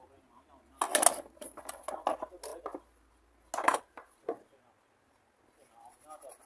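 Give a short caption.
Hard plastic knocks and clattering as a broken car air filter box housing is handled and turned over, in several short clusters.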